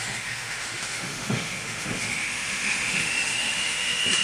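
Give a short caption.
N-scale model train running on its track: the electric motor's whine climbs steadily in pitch over a hiss of wheels on rail, with a few light clicks.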